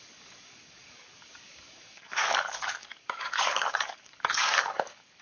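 Trail mix of nuts and dried fruit being tossed by hand in a large plastic bowl: three rustling, crunching bursts that begin about halfway through.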